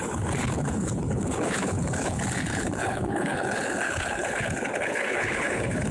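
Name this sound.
rolling wheels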